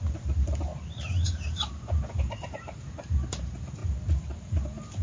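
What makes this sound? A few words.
chicken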